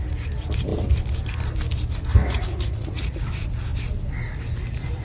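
Heavy cleaver sawing and pressing through a large seer fish just behind the head, with repeated scraping and clicking of the blade through flesh and bone against a wooden chopping block. One louder knock about two and a half seconds in.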